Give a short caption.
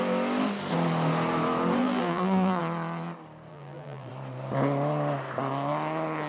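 Rally car engines running at high revs.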